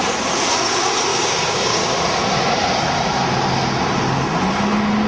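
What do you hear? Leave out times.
Twin-engine jet airliners passing low overhead on final approach to land, their jet engines running with a steady noise that sweeps in tone as each plane goes over. There are two passes.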